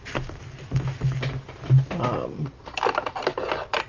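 Fountain pens being handled while fetched from a humidor: a string of small clicks, knocks and rattles, thickest about three seconds in.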